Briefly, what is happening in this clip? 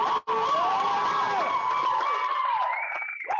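Audience cheering for a graduate.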